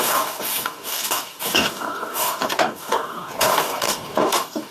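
Irregular clanking and knocking of a snowmobile's rear suspension skid frame as it is worked by hand into a new studded track, with a sharper knock near the end.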